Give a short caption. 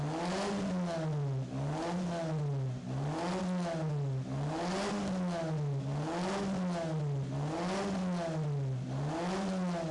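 Proton Satria 1.3's four-cylinder engine being revved over and over through a newly fitted full stainless-steel exhaust system and stainless extractor.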